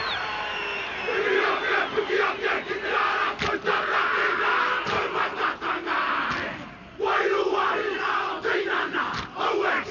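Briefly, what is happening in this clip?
Māori All Blacks rugby team performing a haka.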